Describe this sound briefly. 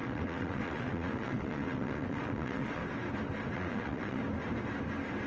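DB class 425 electric multiple unit running steadily at speed, heard from the driver's cab: an even rolling noise from wheels and track with a few steady held tones under it.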